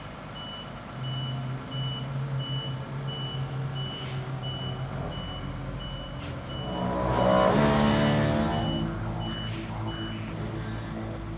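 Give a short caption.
Heavy vehicles idling with a steady low engine drone.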